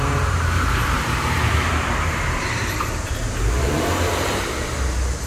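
Motor vehicle traffic: a steady low rumble with a car engine that rises and falls in pitch about four seconds in.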